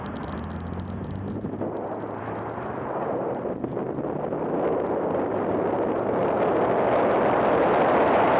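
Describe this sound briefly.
BMW car's engine running as it drives on snow.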